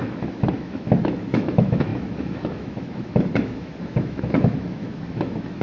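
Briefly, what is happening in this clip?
Aerial fireworks display: a continuous barrage of booms and crackling bursts overlapping one another.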